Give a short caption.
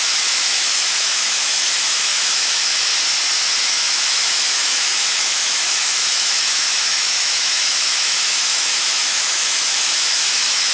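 Sponge-media blasting nozzle running continuously: a loud, steady hiss of compressed air and sponge abrasive striking painted wooden planks, with a steady high whistle running through it.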